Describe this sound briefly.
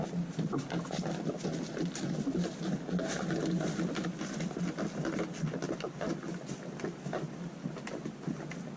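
Footsteps crunching through dry brush and leaves, with twigs cracking, as a person walks by carrying a canoe overhead: a quiet, irregular scatter of small clicks and rustles.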